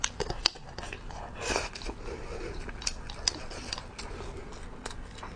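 Close-miked eating: chopsticks clicking against a ceramic rice bowl as rice is shoveled into the mouth, with chewing and crunching throughout.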